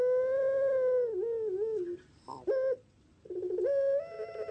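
Female ringneck dove (puter) giving its drawn-out, rhythmic 'crying' call. A long, held note wavers and breaks up at its end, a short call follows about two and a half seconds in, and then a second long held note begins.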